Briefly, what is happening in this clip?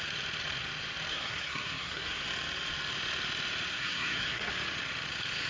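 Honda dirt bike engines running as a group of trail bikes rides off over gravel, with crunching from the stones.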